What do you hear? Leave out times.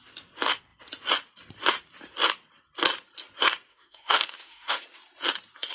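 A person biting and chewing hard-frozen ice chunks coated in matcha powder.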